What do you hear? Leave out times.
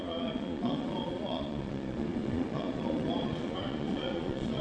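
A passenger train running through the station.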